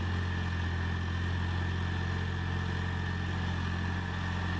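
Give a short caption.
Mahindra 3525 tractor's three-cylinder diesel engine running steadily under work as it pulls a box blade through dirt, with a thin steady whine above the engine note.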